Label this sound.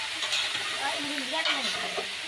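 frying pan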